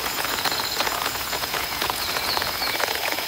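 Light rain pattering faintly, a dense spray of tiny ticks, with a thin steady high tone running under it.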